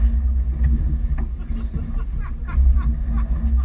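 Wind buffeting the microphone of a small boat on choppy water, with a rough low rumble, a faint steady hum, and small irregular splashes of water lapping at the hull.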